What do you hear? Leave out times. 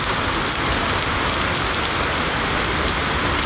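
Heavy rain pouring steadily onto a street and shop awnings, a dense even hiss.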